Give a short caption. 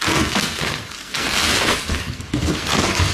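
Black plastic stretch wrap being cut and torn off a large cardboard box, rustling and ripping in several bursts, with the box knocked about as it is handled.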